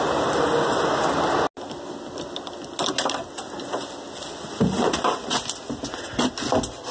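A steady hiss that cuts off abruptly under two seconds in, then scattered light knocks and rustles of handling as the phone is moved and a hand takes hold of a loose piece of sheetrock.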